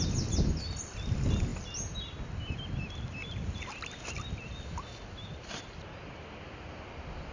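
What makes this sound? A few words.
water splash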